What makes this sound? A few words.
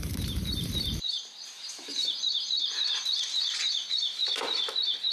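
bird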